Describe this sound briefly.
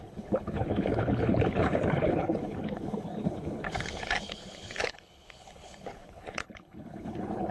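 Scuba diver's regulator breathing heard underwater: a hissing inhale.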